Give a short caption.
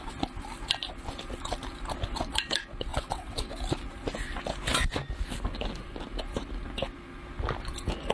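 Close-miked chewing of a mouthful of dried, crushed red chili flakes: a dense, steady run of small crisp crunches and crackles.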